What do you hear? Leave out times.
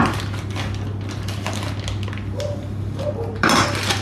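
A metal spoon clinking and scraping against a bowl in scattered bursts as icing is spooned into a piping bag, with a few sharper knocks and the crinkle of the plastic piping bag being handled.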